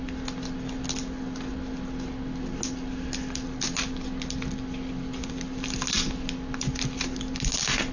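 A few scattered light clicks and taps, with a louder, brief rustling burst about seven and a half seconds in, over a faint steady electrical hum.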